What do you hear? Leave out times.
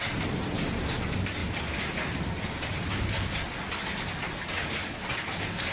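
Heavy rain mixed with hail, a dense patter of many small hits.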